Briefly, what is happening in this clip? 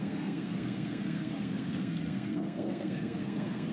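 Several sport motorcycles idling together in a loud, steady hum, with a few short louder spikes, alongside passing street traffic.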